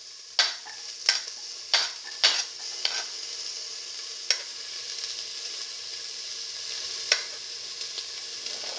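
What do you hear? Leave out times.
Chopped shallots frying in hot oil in a stainless steel pan, with a steady sizzle and frequent sharp pops and crackles.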